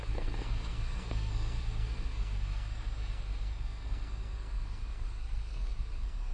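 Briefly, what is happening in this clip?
Classic Jeep's engine running steadily at low revs as it wades through knee-deep floodwater, with water sloshing and spraying around its wheels.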